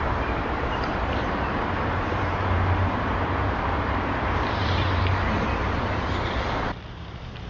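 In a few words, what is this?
ambient noise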